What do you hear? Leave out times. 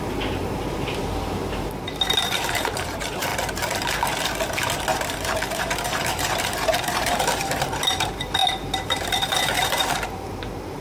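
Metal balloon whisk beating thick cream cheese and sugar in a glass mixing bowl, its wires clicking and scraping rapidly against the glass.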